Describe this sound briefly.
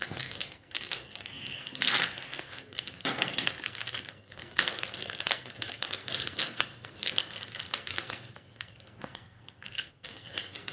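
Plastic zip bags and a foil packaging pouch crinkling as they are handled and opened.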